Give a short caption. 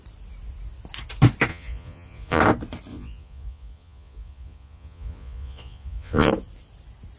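Flush wire cutters snipping thin copper weaving wire.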